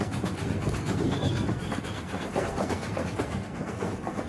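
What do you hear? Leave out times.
Durango & Silverton narrow-gauge passenger train rolling along, heard from an open car: a steady rumble and clickety-clack of wheels over the rails, with short high wheel squeaks now and then.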